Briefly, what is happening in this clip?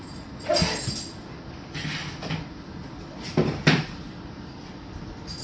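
Golden retriever licking peanut butter out of a plastic bowl on the floor, the bowl knocking against the floor now and then.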